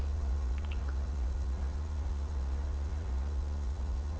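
Steady low electrical hum, with a faint higher buzz above it and a few faint clicks in the first second.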